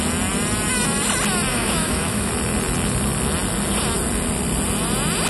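Fiber laser marking machine deep-engraving a metal plate: a steady buzz with whining tones that sweep up and down in repeated arcs as the galvo scanner traces the design, over a constant low hum.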